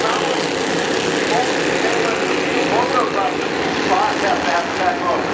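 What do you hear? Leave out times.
A pack of Bandolero race cars' small single-cylinder Briggs & Stratton engines running together at racing speed, many overlapping engine notes rising and falling as the cars accelerate and lift through the turns.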